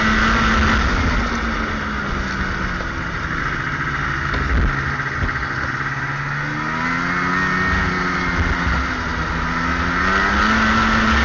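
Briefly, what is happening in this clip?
Polaris 550 Voyageur snowmobile's fan-cooled two-stroke twin running along a trail. Its pitch rises and falls again and again as the throttle is opened and eased off.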